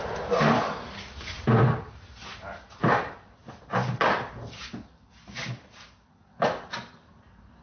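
About seven irregular knocks and thumps, the loudest in the first two seconds, as a man climbs onto an upturned plastic bucket and works in an engine bay.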